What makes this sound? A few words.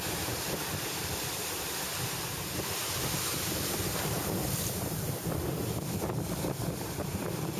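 ocean waves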